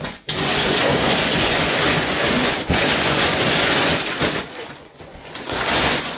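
Crumpled brown kraft packing paper rustling as it is pulled out of a cardboard shipping box. There is one long spell of rustling, a short lull, then another burst near the end.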